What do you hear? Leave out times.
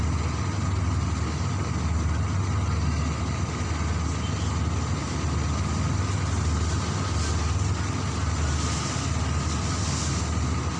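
Steady low rumble with a faint steady hum above it.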